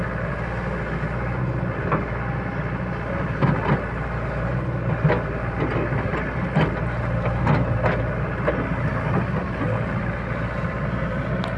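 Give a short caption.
SDLG crawler excavator's diesel engine running steadily as it digs in wet mud, with irregular sharp clanks and knocks from the digging.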